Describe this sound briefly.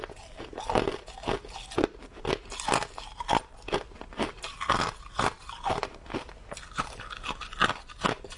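Clear hard ice being bitten and chewed close to a lapel microphone.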